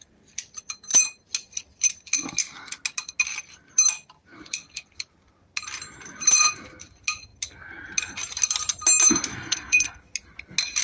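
Steel pushrods clinking against each other and against the cylinder head of a Case 207D diesel as they are handled and dropped in over the lifters. It is a scatter of light metallic clinks and ticks, with two louder clinks about a second in and about six and a half seconds in.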